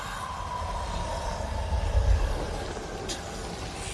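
Film soundtrack: a whispered voice drawing out "Come... to me" over a low rumble that grows louder about two seconds in, then eases.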